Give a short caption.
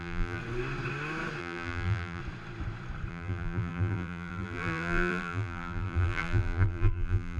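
Turbocharged Arctic Cat M1000 snowmobile's two-stroke twin engine heard from on board.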